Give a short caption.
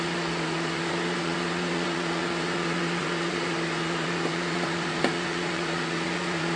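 Steady background hum: several low steady tones over an even hiss, like a fan or small motor running.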